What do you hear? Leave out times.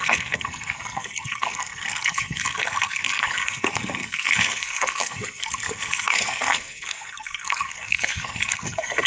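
Water splashing and lapping around a small wooden boat.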